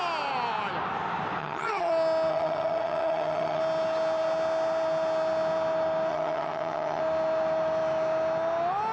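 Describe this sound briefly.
Television football commentator's goal call.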